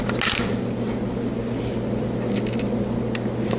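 A sharp plastic-and-metal click about half a second in, then a few faint ticks near the end, from a hard-drive tray and drive screws being handled in a PC case's drive cage, over a steady low hum.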